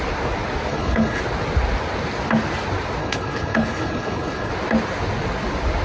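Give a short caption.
A folding knife slicing a sausage on a hard tabletop.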